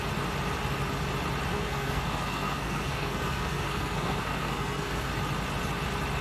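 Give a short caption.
Mitsubishi Fuso Aero King double-decker bus driving along, heard from inside on the upper deck: a steady engine hum mixed with road and tyre noise.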